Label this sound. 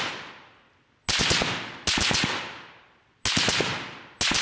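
machine gun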